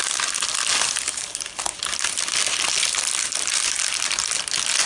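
Clear plastic packaging bag crinkling and crackling as it is handled and pulled open, in quick irregular crackles.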